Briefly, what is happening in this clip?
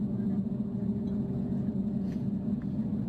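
Cabin noise inside an Airbus A350-900 on the ground before takeoff: a steady drone from the Rolls-Royce Trent XWB engines at idle and the air-conditioning, with a low hum and a few faint clicks.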